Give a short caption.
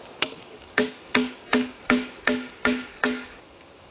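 Axe work on a log.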